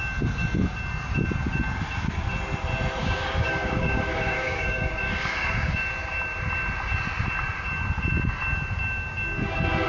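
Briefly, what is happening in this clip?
Railroad crossing warning bell ringing steadily over irregular low rumbles.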